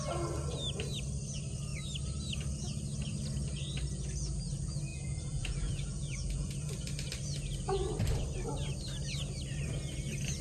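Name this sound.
rooster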